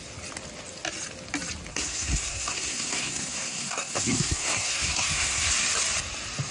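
Garlic, onion and then tomato sizzling in hot oil in a steel wok, with a metal ladle clinking and scraping against the pan as they are stirred. The sizzle grows louder partway through as more vegetables go in.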